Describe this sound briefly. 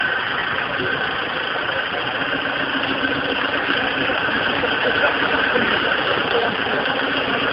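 Off-road Jeep engine running at low revs as the Jeep crawls over logs and stumps on a trial course.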